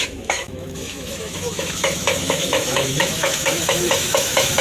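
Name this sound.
griddle cooking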